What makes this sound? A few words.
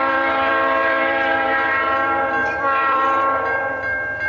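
train horn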